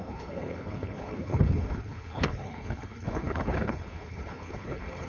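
Wind buffeting the microphone over a low road rumble, from riding in an open vehicle at speed, with the strongest gust about one and a half seconds in.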